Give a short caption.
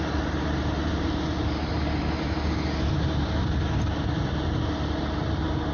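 Steady drone of a small single-engine propeller plane's engine running at low taxi power, heard from afar over outdoor rumble, growing slightly louder as it goes.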